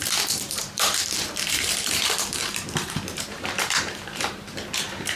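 Scissors snipping and clear plastic wrap crinkling as it is cut away from a new siren speaker: a string of irregular rustles and clicks, with one sharper snap about a second in.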